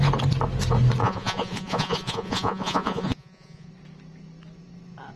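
Stone pestle grinding and scraping chilli paste against a stone mortar (cobek and ulekan): a rapid, uneven run of gritty clicks and scrapes that stops abruptly about three seconds in, leaving only a faint low hum.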